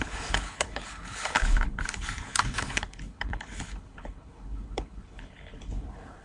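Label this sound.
computer keyboard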